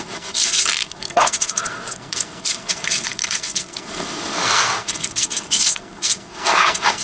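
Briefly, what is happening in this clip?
Water trickling from a water bag's tap onto rice in a mesh strainer, with wet splashing and swishing as the rice is rinsed.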